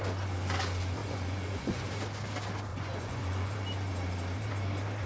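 Masking tape being pulled off its roll and pressed down along a windshield strip: a brief rasp about a second in and a click soon after, over a steady low hum.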